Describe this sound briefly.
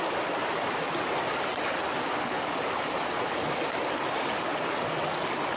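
Steady rush of running water, with a few faint knocks over it.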